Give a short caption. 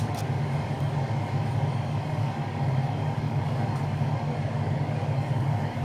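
A steady low hum.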